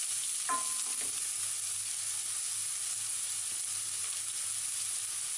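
Chopped onion sizzling steadily in hot oil in a nonstick pan, stirred with a slotted plastic spatula.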